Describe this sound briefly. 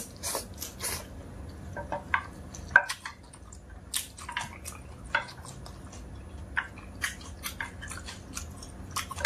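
A person eating dry instant noodles close to the microphone.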